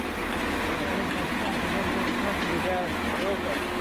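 A Transport for Wales Class 197 diesel multiple unit moving slowly past, its engines running with a low steady hum and short clicks from the wheels on the track, with people's voices talking over it.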